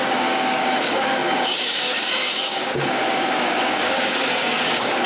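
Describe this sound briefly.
Forestry harvester running steadily under load, its engine and hydraulics holding a constant hum as the head feeds a conifer trunk through.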